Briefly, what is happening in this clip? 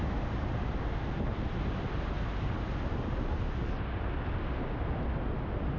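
Heavy rain pouring down, a dense steady hiss with a low rumble underneath.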